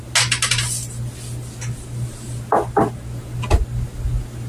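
Light clicks and knocks from things being handled on a kitchen counter: a quick rattle of clicks about half a second in, two sharper knocks a quarter second apart near three seconds, and one more click shortly after, over a faint steady low hum.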